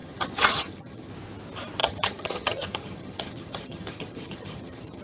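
Steel sockets being handled and clinking together, light metallic clicks with a brief high ring about one and a half to two and a half seconds in.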